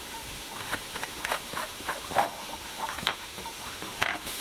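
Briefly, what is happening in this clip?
Stainless-steel deck fill caps being worked open with a metal deck key: scattered clicks and scrapes of metal on metal.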